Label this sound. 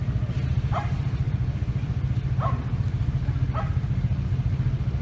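dog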